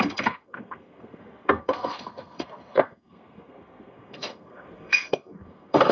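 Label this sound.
coffee grinder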